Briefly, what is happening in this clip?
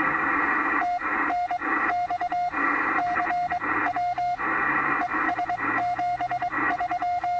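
Ham radio transceiver's speaker receiving on 40 meters: a steady mid-pitched tone switching on and off in irregular short and long pulses, each pulse carrying a rush of static.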